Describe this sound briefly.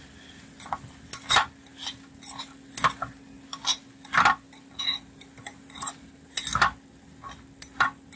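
A metal spoon stirs pork chunks in a clay pot, scraping and clinking against the pot, over a faint sizzle of pork browning in caramelised sugar.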